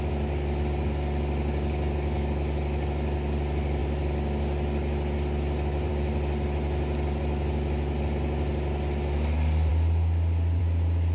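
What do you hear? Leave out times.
Arrow A54 natural gas engine running steadily during its warm-up period.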